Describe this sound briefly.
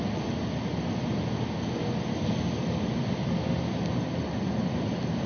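Electric commuter train running, heard from inside the passenger car.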